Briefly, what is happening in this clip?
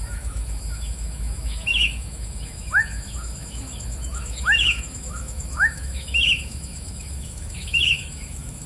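Bird calls.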